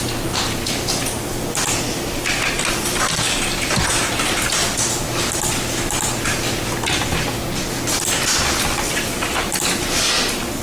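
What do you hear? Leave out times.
Typing on a computer keyboard: irregular key clicks in short runs, over a faint steady hum.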